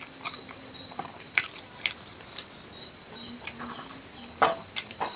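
Eating by hand: scattered soft, wet clicks and smacks of fingers working rice and meat curry and of mouth sounds, the strongest about one and a half seconds in and near the end, over a faint steady high-pitched tone.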